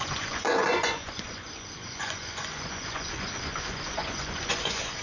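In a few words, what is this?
pouring water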